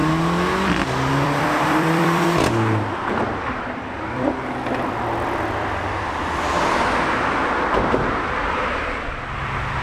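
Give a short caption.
Several hot hatchbacks accelerating hard past one after another. The engine note climbs and drops back at each gear change, mixed with exhaust noise.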